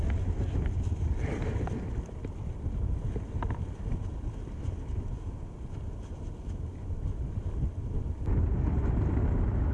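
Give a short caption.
Wind buffeting the microphone.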